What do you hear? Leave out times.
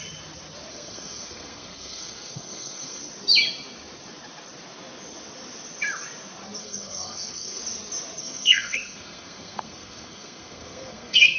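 A bird calling.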